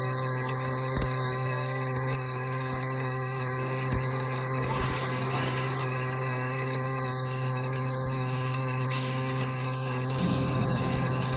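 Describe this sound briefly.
Automatic wire-fed arc welding machine laying a weld in the deep groove between a hydraulic cylinder rod and its rod end: the arc runs without a break, a steady, even hum over a hiss.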